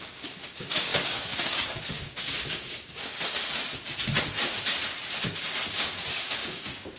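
Packaging rustling and crinkling: plastic wrap and packing paper handled as items are taken out and unwrapped, with a few soft knocks. It grows louder about a second in.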